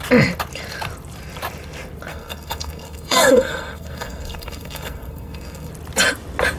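A woman's short non-speech vocal sounds: a brief one near the start and a louder double one a little after three seconds, each falling in pitch. Faint clicks of chopsticks working noodles in a paper cup fall in between.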